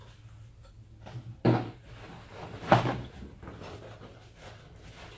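Paper towel rustling as it is picked up and unfolded, with a couple of short sharp crackles, the loudest about three seconds in.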